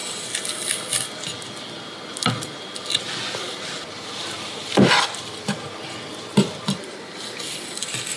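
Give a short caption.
Kitchen knife tapping and clicking on a wooden cutting board while raw shrimp are cut and cleaned.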